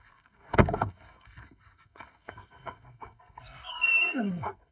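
Cat's teeth crunching and scraping on a raw rib bone, a run of sharp clicks with one louder knock about a second in. About four seconds in comes the loudest sound: a dog's wide yawn with a squeaky whine that falls steeply in pitch.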